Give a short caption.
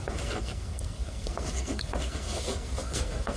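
Chalk writing on a chalkboard: a string of irregular short taps and scrapes as letters are chalked onto the board.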